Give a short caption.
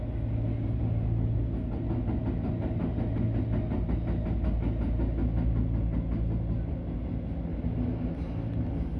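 Tokyo Metro Marunouchi Line subway train running, heard from inside the passenger car: a steady rumble and low hum.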